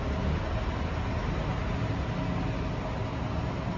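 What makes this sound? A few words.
machine hum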